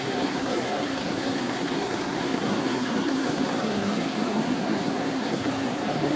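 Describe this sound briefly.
Steady mechanical drone like an engine or motor running without a break, with a faint thin whine held through the later part.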